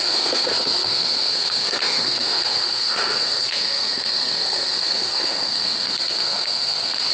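Steady chorus of night insects, a constant high trill, with a few soft footsteps on the path.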